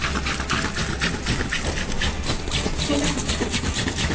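Quick, repeated scraping strokes of a hand-held box grater as a block of topping is grated over a bowl.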